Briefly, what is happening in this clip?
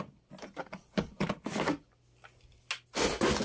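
Plastic detergent dispenser drawer of an Electrolux front-loading washing machine being handled: four bursts of plastic sliding and clattering.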